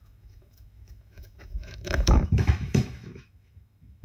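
A cat brushing its fur against the phone held close to the microphone: a burst of close rustling and scraping from about two seconds in, loudest near the middle, dying away before the end.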